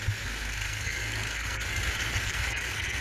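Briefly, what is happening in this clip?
Racing kart's engine running at race speed, heard from onboard with wind and tyre noise.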